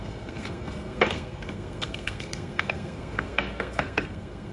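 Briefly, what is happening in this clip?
Wooden spatula stirring crab pieces in a thick masala in a pot, with irregular clicks and knocks of the spatula and crab shells against the pot.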